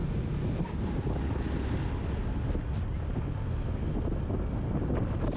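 Wind buffeting the microphone on a moving motorbike, a steady low rumble with the bike's running underneath.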